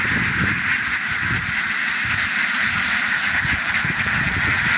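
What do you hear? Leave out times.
A large flock of Indian Runner ducks quacking together in a dense, continuous chorus.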